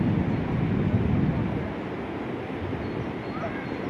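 Outdoor ambience: a low rumble, typical of wind on a phone's microphone, strongest in the first two seconds and then easing, with faint voices in the background.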